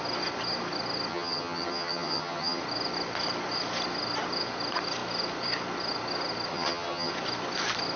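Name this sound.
rooster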